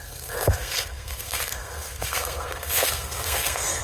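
Footsteps and rustling through dry grass on stony ground, with a single dull thump about three quarters of a second in.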